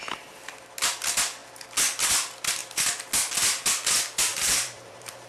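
Plastic Rubik's cube layers being turned by hand: a quick run of scraping, clacking twists, about two to three a second, with sharper clicks in between, stopping about four and a half seconds in.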